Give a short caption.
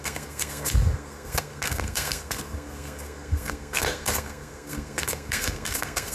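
A deck of oracle cards being shuffled by hand: a quick, irregular run of card flicks and slaps.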